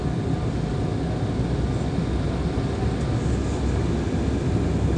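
Steady low rumble of a jet airliner's engines and rushing air, heard inside the passenger cabin as the plane, flaps extended, passes low over the runway on landing.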